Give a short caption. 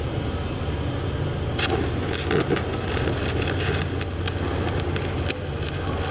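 Stick (SMAW) welding arc on aluminium plate with an aluminium electrode, crackling and spitting continuously, over a steady low hum.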